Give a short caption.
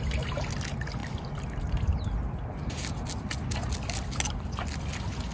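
River water splashing and trickling as freshly caught fish are rinsed and cleaned in the shallows, with small knife scrapes and clicks.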